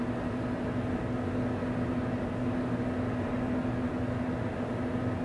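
Steady background hum with an even hiss, unchanging throughout.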